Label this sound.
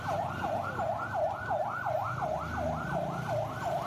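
siren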